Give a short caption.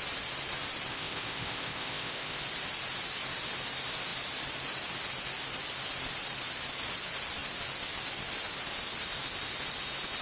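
Automatic band saw machine cutting through aluminium round bars: a loud, steady hiss with a high whine in it and a faint low hum underneath.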